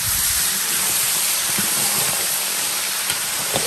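Guinea fowl pieces with chopped tomato and onion sizzling in a large pan, giving a steady frying hiss.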